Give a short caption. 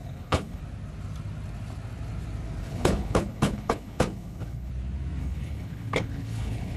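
Meat cleaver chopping through bone-in roast duck on a round wooden chopping block: sharp chops, some single and some in quick runs of four or five strokes. A steady low rumble runs underneath.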